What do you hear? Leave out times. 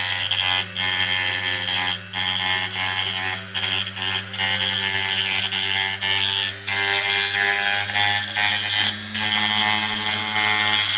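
Dremel rotary tool running with a steady high whine.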